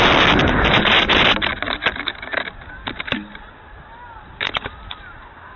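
Wind rushing over a model rocket's onboard camera microphone as it falls, cutting off about one and a half seconds in as the rocket drops into a tree. Then a few sharp knocks and rustles from the branches, and short chirping calls of birds.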